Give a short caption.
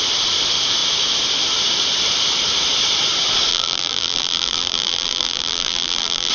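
Steady high-pitched insect chorus.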